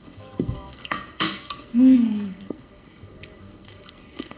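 Metal cutlery clinking against ceramic plates a few times during a meal, then about two seconds in a short hum from a person, falling in pitch.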